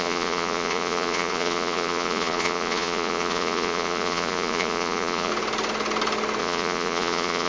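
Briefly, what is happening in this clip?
8mm film projector running: a steady mechanical clatter from the film advance over a constant motor hum.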